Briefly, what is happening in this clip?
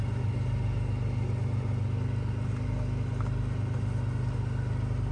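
Side-by-side UTV engine running at a steady, even drone as the vehicle drives along a grassy track, heard from inside the open cab.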